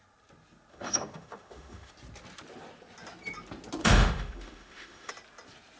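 A door clicking open about half a second in, then small clicks and knocks of a wheeled cleaning trolley being pushed, and one loud thump a little past halfway.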